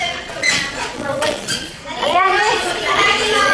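Children's voices talking and calling over one another, with a louder burst of several voices about two seconds in.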